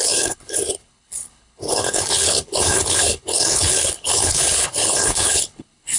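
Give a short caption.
Stone roller rolled back and forth over whole black gram (urad) on a carved stone grinding slab (sil-batta).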